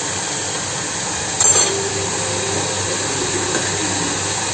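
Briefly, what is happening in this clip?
Hot oil sizzling steadily around strips of gram-flour fafda dough as they deep-fry in a pan. A few short clinks and knocks of a utensil against the pan break in.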